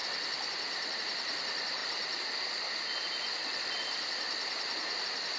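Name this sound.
insects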